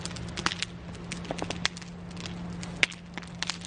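Fire crackling, with irregular sharp pops, over a faint steady low hum.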